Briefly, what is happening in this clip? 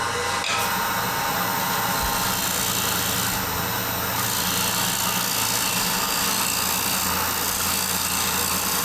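Wood lathe running while a negative-rake round-nose scraper cuts the spinning basswood bowl.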